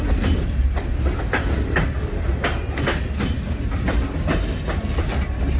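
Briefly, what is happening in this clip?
Freight train cars rolling slowly past: wheels clacking over the rail joints in irregular clicks over a steady low rumble.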